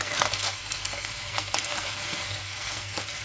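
Plastic packet crinkling as dried vermicelli is shaken out of it into a saucepan of oil, with scattered small ticks of the noodles landing.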